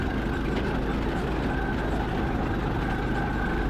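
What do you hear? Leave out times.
Off-road go-kart's small engine running steadily as the kart is driven along a dirt trail.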